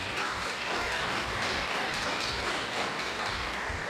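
Audience applauding, many hands clapping in a steady crowd applause that swells up in the first half second and then holds.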